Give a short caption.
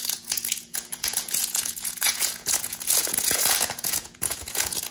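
Foil wrapper of a Topps Match Attax trading-card pack being torn open and crinkled by hand.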